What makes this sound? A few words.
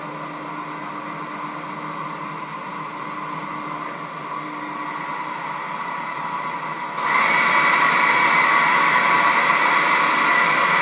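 hand mixer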